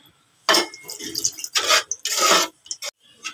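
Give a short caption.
A metal spatula scrapes and stirs a thick curry in an aluminium pot in a few short strokes.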